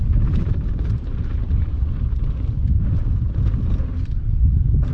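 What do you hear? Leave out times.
Wind buffeting the microphone of a downhill mountain bike (GT Fury) descending a loose dirt and gravel trail at speed, a steady heavy rumble. Tyres crunch over stones, with frequent sharp clicks and rattles from the bike and gravel.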